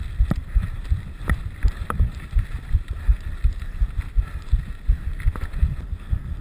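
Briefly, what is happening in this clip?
Low rumble and rattle of a rigid 29er mountain bike rolling over a gravel road, with frequent irregular thumps and scattered sharp clicks from the rough surface, and some wind on the microphone.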